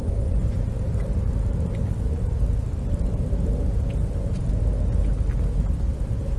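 A steady low rumble with a few faint clicks above it.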